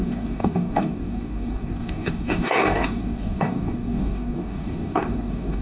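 Handheld crinkle-cut potato cutter pressed down through a raw potato, its blade knocking on the cutting board in about half a dozen irregular taps, the loudest about two and a half seconds in.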